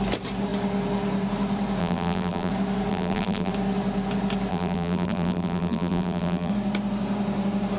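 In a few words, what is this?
machine hum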